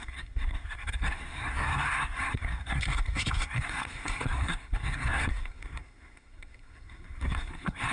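A GoPro being handled and carried by hand: rubbing and fumbling noise against the camera housing, with scattered sharp knocks. It comes in two bursts, with a quieter stretch about five and a half seconds in.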